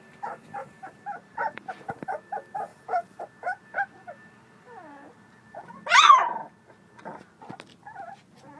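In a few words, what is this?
puppy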